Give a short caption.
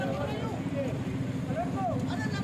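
A truck engine running steadily under a crowd of men's voices, while a steel food-stall counter is heaved onto the truck.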